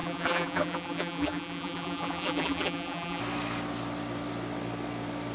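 Handling clicks and knocks from an Insignia portable DVD player as a disc is loaded: a sharp click about a second in, then a quick run of clicks around three seconds. A low steady hum continues underneath.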